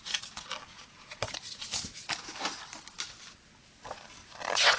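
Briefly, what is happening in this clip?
Hands opening a cardboard product box and handling the packaging inside: irregular scraping, rustling and tapping of cardboard and paper.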